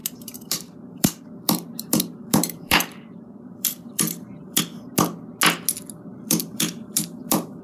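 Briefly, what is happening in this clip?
Hammer striking plastic earbuds on the floor again and again, smashing them.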